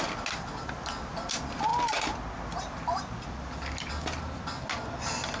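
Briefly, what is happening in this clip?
Irregular sharp clicks and clacks of hard plastic toy coins being handled, knocked together and pushed into the slot of a plastic toy piggy bank.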